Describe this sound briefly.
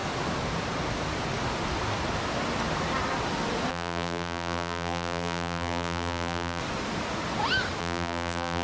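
Steady rush of a rocky stream running through the ravine.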